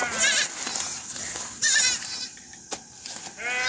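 Livestock bleating: a quavering call in the first half-second, then a shorter, higher one about two seconds in.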